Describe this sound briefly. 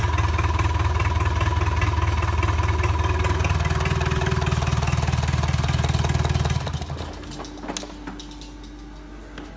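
Engine on a test stand run in spells.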